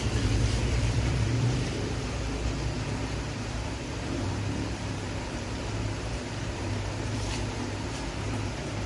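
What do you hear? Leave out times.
Steady rush of heavy rain, with a low rumbling hum underneath.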